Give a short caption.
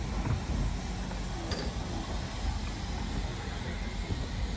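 BR Standard Class 9F 2-10-0 steam locomotive pulling slowly away, with a steady hiss of steam escaping around its cylinders.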